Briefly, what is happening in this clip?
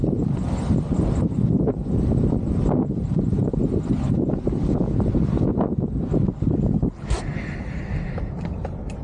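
Wind buffeting the camera microphone in irregular gusts over the steady low rumble of a truck driving slowly.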